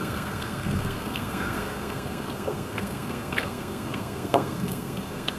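A person biting into and chewing a large burrito: soft, irregular wet mouth clicks and smacks, with one sharper click about three-quarters of the way through.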